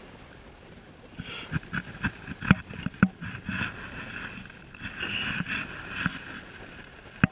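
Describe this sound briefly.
Shoes and hands scuffing and knocking on concrete riprap as someone climbs over the rocks, with several sharp knocks.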